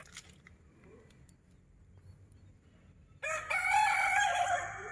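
A rooster crowing: one long call that starts suddenly about three and a half seconds in and is still going at the end, the loudest sound here. A few faint clicks near the start.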